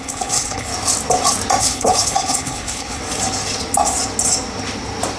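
A metal bowl knocking and scraping against the rim of a cooking pot as soaked basmati rice is pushed out of it into the broth: a few short ringing clinks, the loudest about four seconds in.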